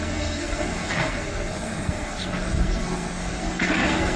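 Demolition excavator working rubble: its engine runs steadily while the steel grab knocks and clatters against debris, with a short clatter about a second in and the loudest one about four seconds in.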